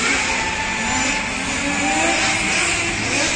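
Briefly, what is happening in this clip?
Several nitro-powered 1/10 RC touring cars such as the Kyosho FW05T racing, their small glow engines whining and revving up and down in many overlapping pitch sweeps as they accelerate and back off through the corners.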